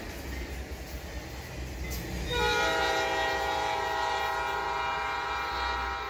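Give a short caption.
Norfolk Southern GE C44-9W diesel locomotive's air horn sounding.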